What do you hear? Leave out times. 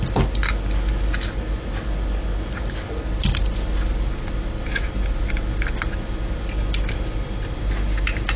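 Scattered clicks and taps of a Pro'sKit battery-operated soldering iron's plastic housing and its small screws as it is unscrewed and taken apart with a small screwdriver, over a steady low hum.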